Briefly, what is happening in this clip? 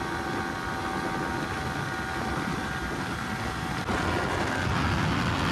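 Yamaha R15 sport bikes' 155 cc single-cylinder engines running flat out at top speed.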